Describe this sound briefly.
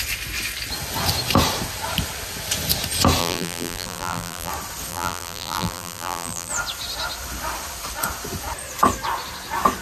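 A knife chopping on a cutting board.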